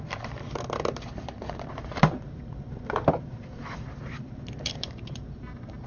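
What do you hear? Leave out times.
Clear plastic shrink wrap crinkling and tearing as it is peeled off a cardboard trading-card box, in irregular crackles and scrapes.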